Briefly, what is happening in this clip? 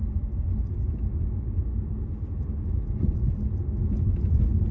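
Car driving on the road: a steady low rumble of engine and tyres.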